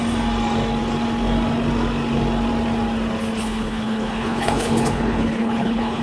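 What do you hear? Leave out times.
Huddig 960C6 backhoe loader running with a hydraulic brush cutter on its arm, the cutter spinning as it mows roadside grass and brush: a steady drone with one strong low hum, a fainter higher whine that comes and goes, and scattered sharp clicks.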